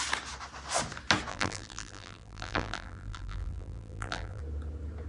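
A stiff diamond-painting canvas and its plastic cover sheet being handled: rustling, with a few sharp crackles and clicks of the plastic as hands smooth it and pick at a corner.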